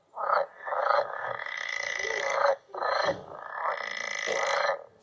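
Frog croaking, played back from a display screen's speaker: a short call, then long calls of about two seconds each with brief pauses between, its paired vocal sacs puffing out with each call.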